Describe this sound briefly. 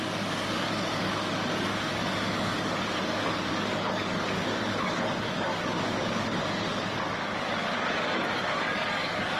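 Diesel engine of a crawler-mounted bored-pile drilling rig running steadily.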